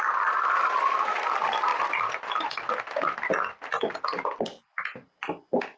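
Audience applauding, dense at first and thinning to scattered single claps that die away in the last couple of seconds.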